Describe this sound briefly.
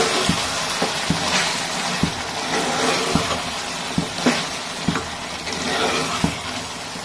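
A steel spoon stirring thick, simmering chicken curry in a metal pressure-cooker pot, with the curry sizzling steadily and the spoon knocking and scraping against the pot many times.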